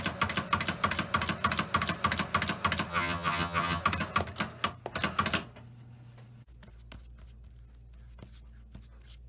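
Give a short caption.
Stitching machine running in fast, even strokes.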